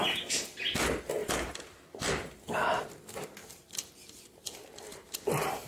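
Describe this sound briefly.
Rubber handlebar grip squeaking and rubbing as it is twisted and forced onto an e-bike handlebar.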